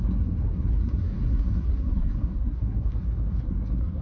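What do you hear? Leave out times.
A car driving along city streets: a steady low rumble of road and engine noise.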